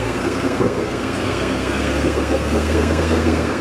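A Jeep Cherokee XJ's engine runs under load as the lifted Jeep crawls up a steep rock ledge. The low engine note grows stronger about halfway through and drops back just before the end.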